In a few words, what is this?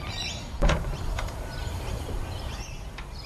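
door knock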